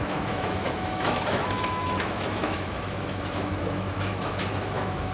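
Office printer of an Espresso Book Machine printing the pages of a book block: a steady motor hum with scattered clicks of the paper feed, a brief high tone about one and a half seconds in, and a louder click near the end.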